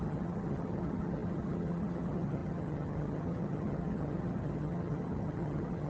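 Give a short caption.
Steady cabin roar of a Boeing 737 airliner in flight, heard from a passenger seat: jet engine noise and rushing airflow, deep and unchanging.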